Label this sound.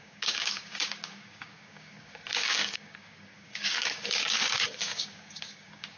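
plastic packaging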